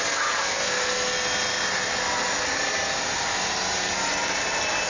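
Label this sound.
power tool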